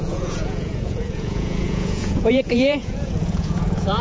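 A motor engine running, a steady low drone, with a short burst of a voice about two and a half seconds in.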